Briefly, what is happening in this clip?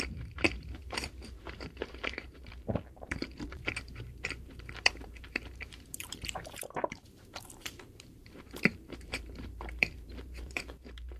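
Close-miked chewing of a chocolate-coated snack cake.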